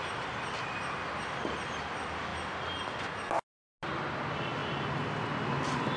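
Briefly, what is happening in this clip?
A leather cricket ball cracking off a cricket bat.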